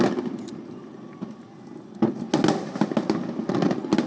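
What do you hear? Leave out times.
Aerial firework shells bursting in a display.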